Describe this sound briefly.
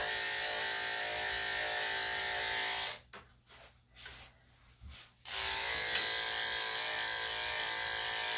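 Electric dog grooming clippers running with a steady motor hum while shaving a Lhasa Apso's coat.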